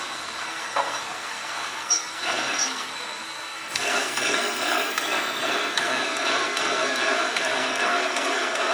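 Rx class 4-6-0 steam locomotive approaching under steam, a steady hiss of working steam with a few sharp knocks. About three and a half seconds in it suddenly grows louder and fuller as the engine draws near.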